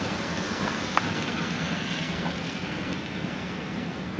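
Box delivery truck driving past and away down a street, a steady engine hum over a wash of tyre and traffic noise that eases slightly as it recedes.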